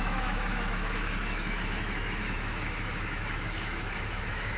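Nissan Patrol GR Y60's swapped-in Toyota 4.2 turbo-diesel engine (the HDJ80 unit) idling steadily.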